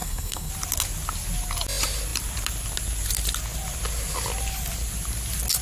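A dog chewing and crunching scraps off a banana leaf, heard faintly as a few separate sharp crunches a second or more apart.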